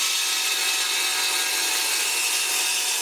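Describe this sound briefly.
Portable table saw running and ripping a block of hardwood.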